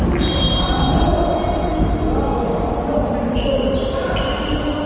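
Indoor basketball play on a wooden gym floor: a basketball bouncing, several short high sneaker squeaks, and players' voices calling out, all echoing in the large hall.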